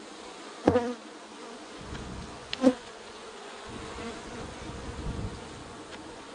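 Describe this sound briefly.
Honeybees buzzing in a steady hum around an open Langstroth hive, a colony the beekeeper finds more defensive than usual.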